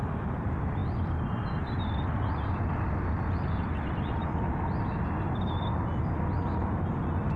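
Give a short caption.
Steady low rumble and hiss of outdoor background noise, with small birds chirping high over it again and again.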